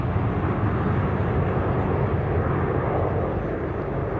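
Jet noise from a formation of Aermacchi MB-339 jet trainers passing overhead, a steady rumble from their Rolls-Royce Viper turbojets. It eases off slightly near the end.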